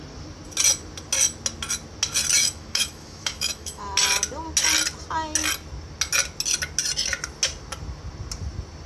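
Spoon scraping around the inside of a clay mortar to mix and gather the salad, a run of short rasping strokes with a brief squeak in the middle.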